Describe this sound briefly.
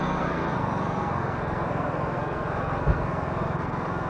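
Motorcycle engine running steadily at low riding speed, with wind and road noise on the microphone.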